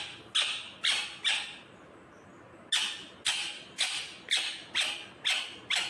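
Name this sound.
parakeet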